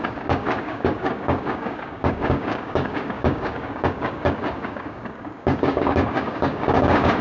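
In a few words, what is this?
fireworks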